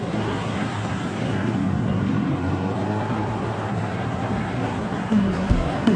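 Road traffic: motor vehicles, motorcycles among them, passing on a road with a steady engine drone. Two short pitched sounds stand out near the end.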